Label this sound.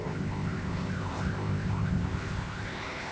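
siren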